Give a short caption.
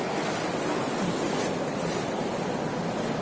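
Steady rushing ambient noise of a large, busy shopping-mall hall, an even wash of sound with no distinct events.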